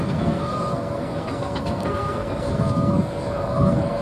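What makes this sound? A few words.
crossing bell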